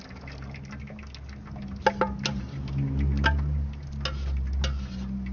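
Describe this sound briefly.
Thick fruit pulp sliding and splatting from a metal pot into a plastic colander, with a wooden spoon scraping and knocking against the pot in quick runs.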